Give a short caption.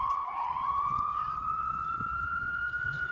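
Fire department emergency vehicle siren wailing. Its pitch sweeps quickly up.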